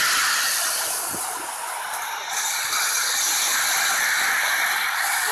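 Lionel model train running fast on three-rail track close by, a steady loud rushing of wheels and motor. It dips briefly about one and a half seconds in, then comes back up as the train passes again.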